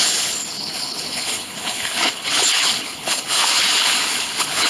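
Rustling and crunching in dry leaf litter and twigs. The hiss swells and fades several times, loudest a little before four seconds in, with a few small sharp cracks.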